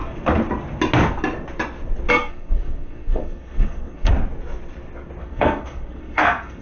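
Serving utensil knocking and scraping in a ceramic serving bowl, with plates clinking as they are handled: a run of sharp knocks and clinks, the loudest about four seconds in and again near the end.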